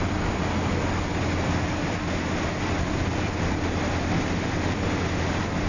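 Steady rushing of muddy floodwater churned up by a bus driving through it, with the low hum of the bus running underneath.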